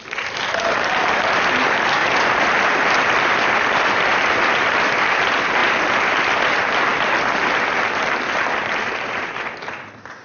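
Large auditorium audience applauding: the clapping swells up quickly, holds steady, and dies away near the end.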